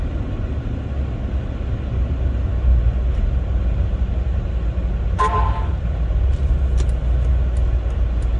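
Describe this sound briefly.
Chrysler 300C's Hemi V8 running under way on a snowy road, heard from inside the cabin with a steady rumble of tyres and road.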